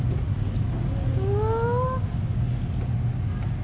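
Steady low rumble of room noise, with a short rising hum from a child about one and a half seconds in.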